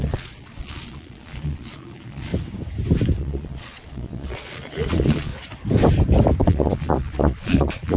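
Wind buffeting a phone microphone, with handling noise as the phone is swung about: an uneven low rumble that gets louder and choppier near the end.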